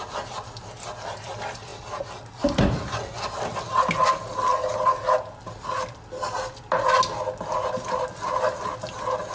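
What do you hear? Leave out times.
Wooden spoon stirring and scraping a thick roux-and-milk paste around a nonstick saucepan, in many short scrapes, over a steady hum.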